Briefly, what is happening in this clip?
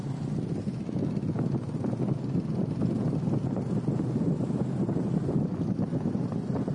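Wind buffeting the microphone of a moving motorcycle, a steady rushing that fluctuates rapidly, with the bike's engine running underneath.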